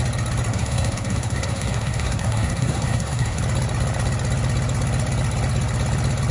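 Cessna 195's seven-cylinder Jacobs radial engine running steadily just after starting. The carburetor has been rebuilt and its leaking float needle valve fixed, and the engine now runs.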